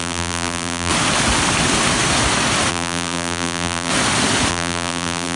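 Steady rush of a waterfall's white water tumbling down over rock terraces.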